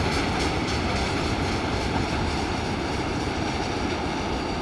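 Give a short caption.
CSX freight cars' steel wheels rolling on the rails: a steady rumble with rhythmic clickety-clack over the rail joints, fading slowly as the train draws away.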